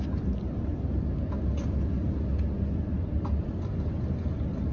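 Suzuki outboard motor idling with a steady low rumble, and a few faint knocks from gear being handled in the boat.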